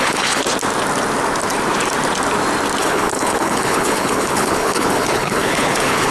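Wood campfire burning: a steady hiss with scattered sharp crackles and pops, several in the first second and one loud pop near the end.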